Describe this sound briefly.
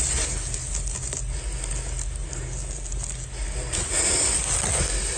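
Fabric rustling and brushing against a police body camera's microphone over a steady hiss.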